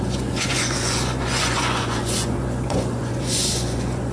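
Hands handling a paperback picture book on a wooden table, turning back its paper cover: faint rustles and slides of paper with a few light taps.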